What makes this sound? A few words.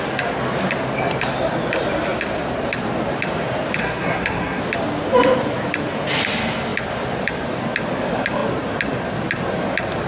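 click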